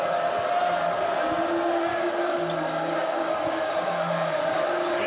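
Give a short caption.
Basketball game sounds in an arena: a ball dribbling and sneakers squeaking on the hardwood over a steady hum.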